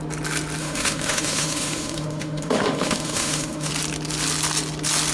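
Unboxing rustle: a small cardboard knife box being opened and a folding knife in a plastic sleeve handled, crinkling and scraping on and off, with one sharp tap just before the halfway point.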